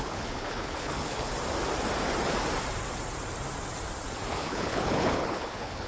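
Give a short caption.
Ocean surf.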